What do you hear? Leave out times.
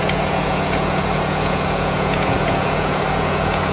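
Steady low mechanical hum throughout, with a few faint clicks and taps from hands working a thermistor wire into its clip inside a refrigerator.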